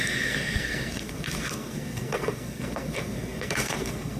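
Eating a frozen fried-chicken dinner: a series of sharp clicks and crunches, grouped tightest near the end, after a soft hiss that fades in the first second.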